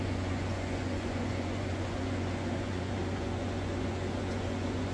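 A steady machine hum with a low, even pitch that holds unchanged throughout.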